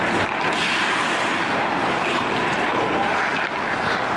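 Hockey skate blades scraping on rink ice, a steady rush of noise, with a few faint clacks of sticks and pucks.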